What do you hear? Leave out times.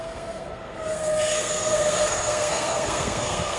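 Intermodal container freight train behind a DRS Class 88 locomotive coming closer.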